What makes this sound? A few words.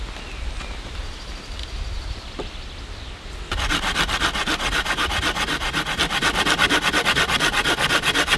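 wood cutting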